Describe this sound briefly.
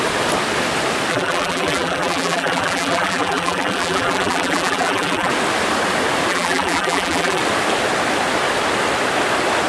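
Shallow mountain river rushing over rocks in a steady, even roar of water.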